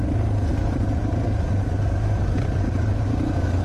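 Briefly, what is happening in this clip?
Yamaha TT-R230's air-cooled single-cylinder four-stroke engine running steadily under way on a dirt trail, heard close up from the rider's helmet camera.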